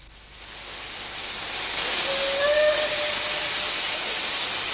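Steam locomotive venting steam: a loud, steady hiss that swells over the first couple of seconds and then holds level.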